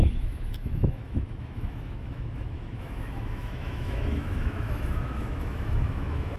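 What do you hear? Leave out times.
City street traffic at an intersection.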